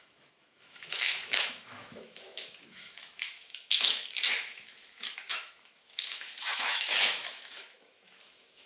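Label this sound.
plastic wrapping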